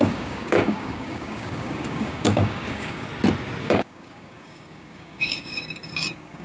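Rusty steel frame of a foot air pump knocking and clanking on a wooden table as it is handled: five sharp metallic knocks. After a sudden drop in level, a few faint light clicks and a rattle follow near the end as the piston rod and its rubber cup are handled.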